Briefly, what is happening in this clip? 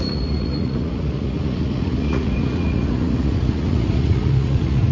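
Busy city street traffic: a steady low rumble of vehicle engines with several brief high-pitched squeals over it.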